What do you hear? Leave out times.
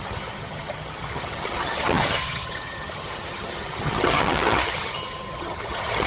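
Small sea waves washing up on a sandy beach, four gentle swells.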